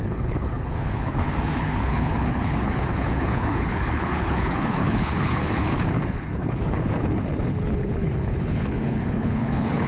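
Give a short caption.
In-car sound of a Ford Crown Victoria race car's V8 running hard around an oval. The engine note swells and fades repeatedly, full throttle on the straights and easing off into the turns, over steady wind and road noise.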